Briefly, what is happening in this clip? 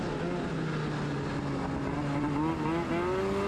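Snowmobile engine running at a steady cruising speed on the trail, heard close up from the rider's helmet.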